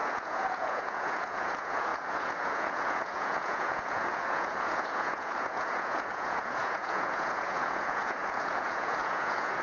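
A large arena crowd applauding: a dense, steady mass of hand claps with no pauses.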